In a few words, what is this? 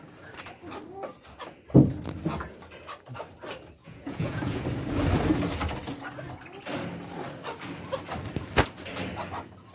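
duck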